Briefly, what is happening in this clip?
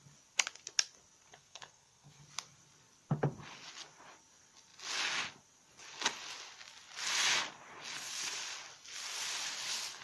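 Hands squishing a bar of soap in thick lather: a run of small wet crackles and pops of foam. Later come longer wet swishing squelches as a soaked sponge is squeezed in the suds.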